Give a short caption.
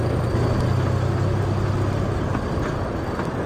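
Miniature zoo train running steadily along its track with riders aboard: a low engine drone over rolling wheel and rail noise.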